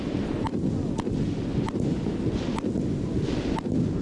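Multi-shot consumer fireworks cake firing blue mines to colorful dahlias with gold strobe: about eight sharp reports, roughly two a second, over a steady low rumble.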